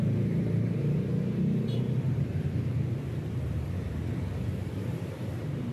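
Motor vehicle engine running with a low, steady rumble, and a brief high chirp about two seconds in.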